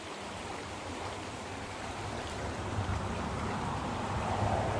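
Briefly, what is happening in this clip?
Shallow creek water running over rocks, a steady rushing.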